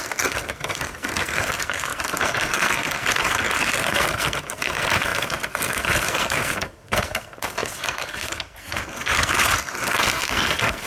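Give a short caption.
Plastic Doritos chip bag crinkling and crumpling as it is handled, with a few brief pauses.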